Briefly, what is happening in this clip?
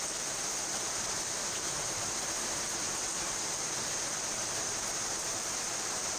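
Heavy monsoon rain pouring steadily.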